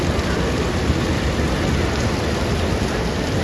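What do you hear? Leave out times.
Indoor water-feature fountain splashing steadily, with the general din of a large terminal hall behind it.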